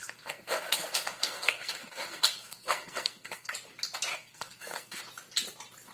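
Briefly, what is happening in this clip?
Piglet eating wet mash from a plastic bowl.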